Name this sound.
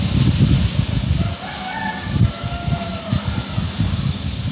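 animal call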